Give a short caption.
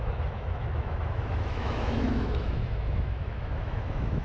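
A car crossing the road bridge.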